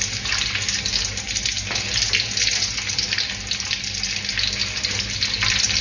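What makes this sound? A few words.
frying oil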